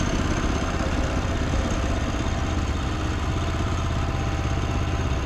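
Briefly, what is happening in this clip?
Portable band sawmill running, its engine steady while the blade saws through an ash log.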